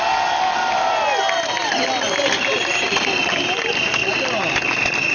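Crowd of protesters cheering and applauding in response to a greeting from the stage, with shouts at the start and scattered clapping. From about halfway, a long steady high whistle sounds over the crowd.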